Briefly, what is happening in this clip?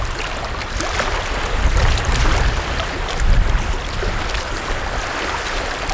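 Small lake waves lapping and splashing against a rock shoreline.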